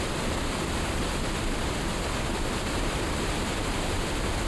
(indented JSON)
{
  "title": "stolzembourg, bridge and small waterfall",
  "date": "2011-08-04 19:00:00",
  "description": "On a bridge that crosses the border river Our. The bridge also functions as a dam and their is a small waterfall on the other side. The sound of the hissing, falling water.\nStolzembourg, Brücke und kleiner Wasserfall\nAuf einer Brücke, die den Grenzfluss Our überquert. Die Brücke funktioniert auch als Damm. Auf der anderen Seite ist ein kleiner Wasserfall. Das Geräusch von rauschendem und fallendem Wasser.\nStolzembourg, pont et petite chute d'eau\nSur un pont qui enjambe la rivière frontalière Our. Le pont fait aussi office de barrage et une petite chute d’eau s’est formée de l’autre côté. Le bruit de l’eau qui chante en tombant.\nProject - Klangraum Our - topographic field recordings, sound objects and social ambiences",
  "latitude": "49.96",
  "longitude": "6.17",
  "altitude": "227",
  "timezone": "Europe/Luxembourg"
}